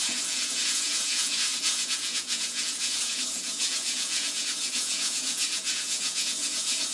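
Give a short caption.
Rice being washed by hand at the sink.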